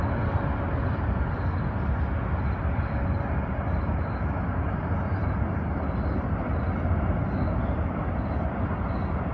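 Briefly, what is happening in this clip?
A train running by out of sight: a steady low rumble.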